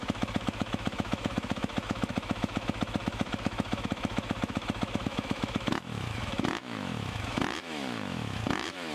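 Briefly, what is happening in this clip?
2021 Yamaha YZ250F's single-cylinder four-stroke engine running through its stock exhaust.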